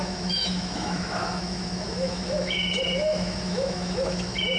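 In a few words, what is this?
owl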